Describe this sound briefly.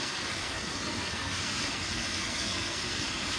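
Police helicopter's turbine engine running at ground idle: a loud, steady rushing whine with a low hum and no change.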